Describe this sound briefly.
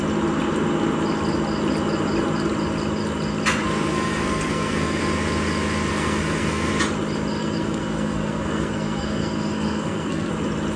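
Aquarium water pump running steadily with a low hum and trickling, splashing water.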